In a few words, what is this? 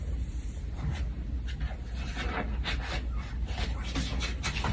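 petting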